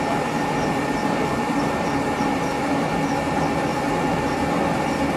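Pipe extrusion and coiling machinery running steadily, a continuous mechanical drone with several steady hum tones and a faint high tick repeating about twice a second.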